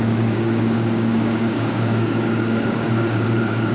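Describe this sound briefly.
Steady electrical and ventilation hum of an M subway train standing at the platform.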